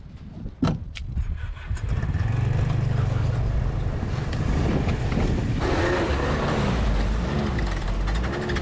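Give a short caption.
Two sharp knocks.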